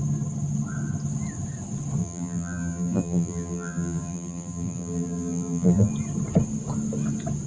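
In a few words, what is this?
bird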